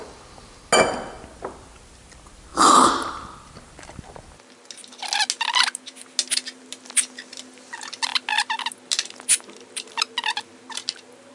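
Coffee being loudly slurped from a small tasting cup, once sharply about half a second in and once loudest near two and a half seconds in. Then a run of small clicks and taps of cups and a glass server being handled.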